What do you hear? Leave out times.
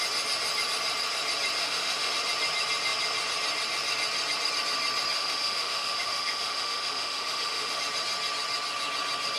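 Cylinder boring bar running, cutting a cylinder bore in a Chevy small-block V8 block: a steady machine sound holding a few high, even tones.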